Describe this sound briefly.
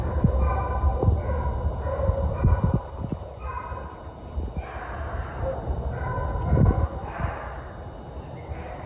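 Beagles baying in the distance, faint, in short broken bursts as the pack runs a freshly jumped rabbit that it has not yet got tight on. A few soft thumps come near the microphone, and a faint steady high tone sits behind it all.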